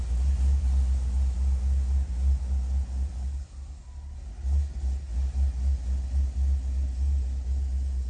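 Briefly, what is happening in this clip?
1951 Chevrolet pickup truck's engine running at a steady idle, heard across several clips with abrupt cuts between them.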